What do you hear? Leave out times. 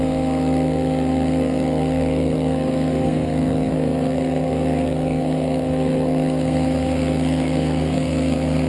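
Ultralight trike's engine and propeller running at a steady cruise in flight: a constant, unchanging drone.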